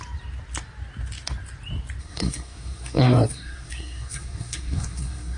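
Piglet rooting with its snout in loose dirt: scattered small clicks and crunches of soil and debris, with one short, loud grunt a little over two and a half seconds in.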